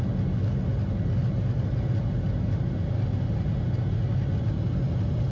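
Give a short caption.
Boeing 737-800's CFM56 turbofan engines heard loud from inside the cabin, a steady deep rumble as the jet begins its takeoff run.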